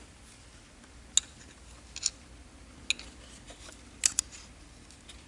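A few sharp, light clicks and taps at irregular intervals from hand tools working on the brass pump head of a Kranzle K1122TST pressure washer. The loudest pair comes about four seconds in.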